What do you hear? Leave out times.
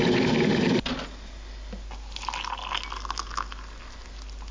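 Morphy Richards electric kettle rumbling as it heats toward the boil.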